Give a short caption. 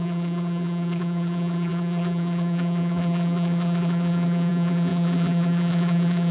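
A vacuum tube Tesla coil built around an 811A triode, running and sparking with a steady, evenly pitched buzz.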